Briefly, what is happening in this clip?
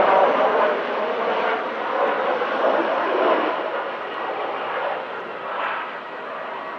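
Jet engines of an Airbus A320-family airliner running as it lands and rolls out: a steady rushing noise with a faint steady whine, loudest early on and slowly fading.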